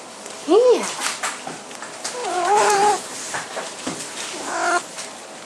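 Sphynx cat meowing three times: a short call that rises and falls about half a second in, a longer drawn-out, wavering meow around two and a half seconds in, and a shorter one near the end.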